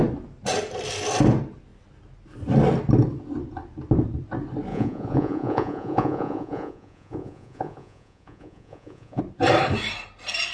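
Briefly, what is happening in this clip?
Bessey pipe clamp jaws slid along a metal pipe.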